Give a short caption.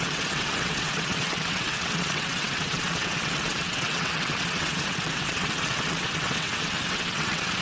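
Cessna 172N's Lycoming O-320 four-cylinder engine and propeller running steadily at reduced power on final approach, under heavy wind rush on the outside-mounted microphone.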